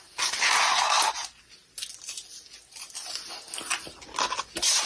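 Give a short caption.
Someone eating French fries: chewing and crunching, with a few bursts of paper rustling as fries are taken from a cup.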